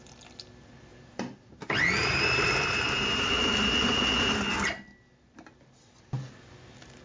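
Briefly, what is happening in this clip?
Food processor motor spinning up with a quickly rising whine.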